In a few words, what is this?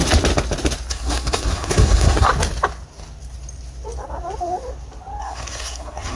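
chicken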